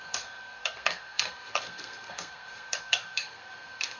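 A thin scraper blade worked under a 3D-printed ABS part on a glass print bed, making about a dozen sharp, unevenly spaced clicks and taps as the print is pried loose.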